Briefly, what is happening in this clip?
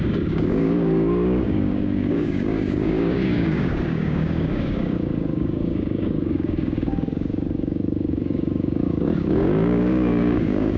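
TM EN300Fi enduro motorcycle engine revving up and down as it is ridden over dirt, heard from the rider's helmet.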